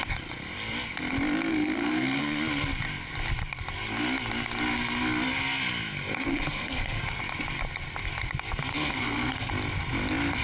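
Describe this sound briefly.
KTM motocross bike engine revving hard and backing off again and again as the rider works the throttle around the track and over jumps.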